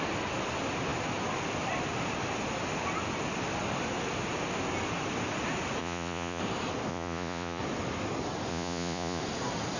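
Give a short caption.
The Kaveri River's rocky cascade at Hogenakkal Falls: a steady, loud rush of white water pouring over boulders into a pool.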